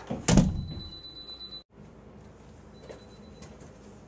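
A single loud thump about half a second in, followed by a thin high whine that cuts off abruptly just before two seconds in. Then only faint room noise with a couple of small clicks.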